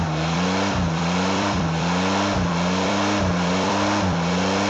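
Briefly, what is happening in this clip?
Ford F-150 pickup doing a burnout: the engine is held at high revs and the rear tyres spin on the pavement. The engine note starts suddenly and holds steady, dipping briefly and picking back up many times as the revs waver.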